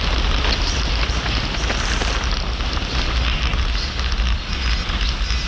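Velomobile rolling along an asphalt road: a steady crackling hiss of tyres on the road surface with low wind rumble on the microphone.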